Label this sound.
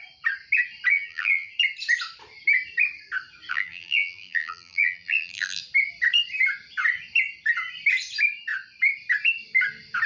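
bulbul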